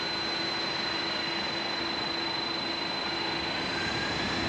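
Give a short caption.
Boeing 767-300's twin turbofan engines at takeoff thrust as the airliner accelerates down a wet runway and rotates.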